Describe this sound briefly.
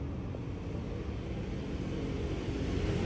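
Outdoor street ambience with low traffic noise.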